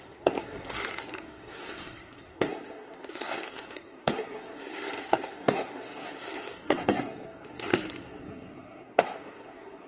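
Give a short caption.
Fireworks going off.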